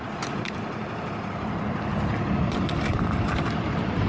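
A vehicle engine running steadily, with a few light clicks about half a second in and a cluster of them around three seconds in.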